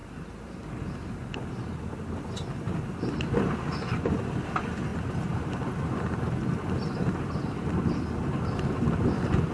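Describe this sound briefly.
BMW roadster driving slowly along a rough town street.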